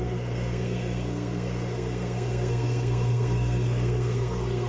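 A steady low machine hum, an even drone with no change in pitch.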